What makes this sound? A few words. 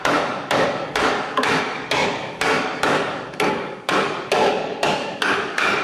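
mallet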